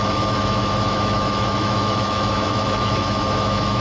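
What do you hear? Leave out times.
Beko WTK74011W front-loading washing machine spinning its drum at speed.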